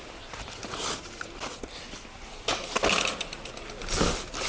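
Cardboard boxes being handled: a few light knocks, a sharp knock about three seconds in, and a short scraping rustle about a second later.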